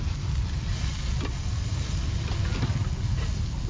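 Food sizzling in hot oil, a steady hiss with a few sharp clicks, over a heavy low rumble.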